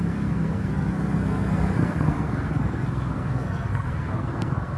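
A motor vehicle's engine running, a steady low rumble with a hum that fades about two seconds in.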